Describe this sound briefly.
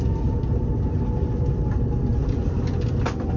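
Steady loud rumble of an Airbus A330-900neo heard from inside the cabin during the landing phase.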